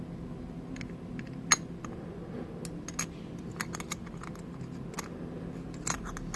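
Steel caseback of a Vostok mechanical watch being fitted back onto the case by hand: small, irregular metallic clicks and taps, the loudest a little over one and a half seconds in and another near the end.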